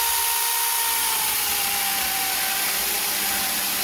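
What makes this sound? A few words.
chainsaw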